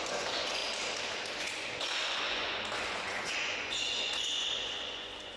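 Handball players slapping hands in a pre-match high-five line in a reverberant sports hall: a run of sharp slaps and taps, the loudest a little over one and a half seconds in, with a brief high squeak a little after three and a half seconds in.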